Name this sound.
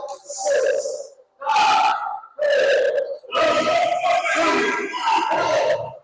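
crowd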